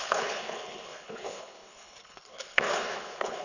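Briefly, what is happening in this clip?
A series of sharp knocks, each ringing on with a long echo in a large indoor sports hall: cricket balls striking bats, floor and walls in the indoor nets.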